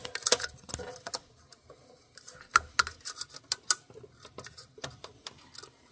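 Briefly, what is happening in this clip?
Irregular light clicks and small metallic taps of MIG welding wire being pushed by hand from the spool into the welder's wire-feed mechanism, a few sharper clicks standing out.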